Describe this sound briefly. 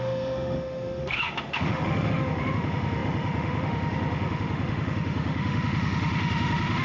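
2015 Indian Scout's liquid-cooled V-twin being started.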